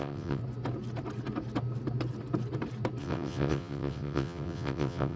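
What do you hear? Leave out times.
Ratchet wrench clicking rapidly as a bolt on the steel tail-lamp bracket is turned, in quick repeated bursts, over a steady low hum.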